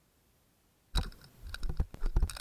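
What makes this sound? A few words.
camera housing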